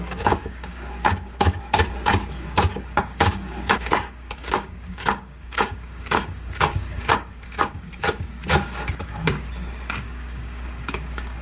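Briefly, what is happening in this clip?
Kitchen knife slicing green onion on a wooden cutting board.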